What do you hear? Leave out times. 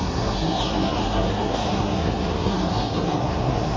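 Go-kart driven around an indoor track, heard from the driver's seat: a constant loud rumble with one motor note that rises and falls in pitch as the kart speeds up and slows for corners.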